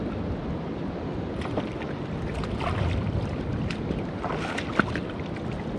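Steady rush of a river running over rocks, with short splashes from a hooked jack chinook salmon thrashing in the shallows as it is dragged to shore; the sharpest splash comes about four and a half seconds in.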